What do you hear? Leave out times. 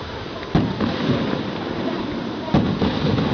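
Aerial firework shells bursting.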